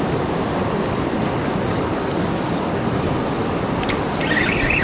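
Steady rush of river water spilling over a low concrete spillway and churning below it.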